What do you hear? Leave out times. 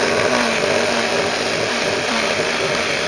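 Battery-powered cordless electric chainsaw running and cutting into a log, a steady motor whine with chain noise.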